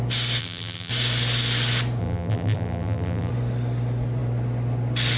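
Airbrush spraying paint through a scale stencil: a hiss of about a second and a half just after the start, and a second hiss starting near the end. Under it runs a steady low hum from the air compressor.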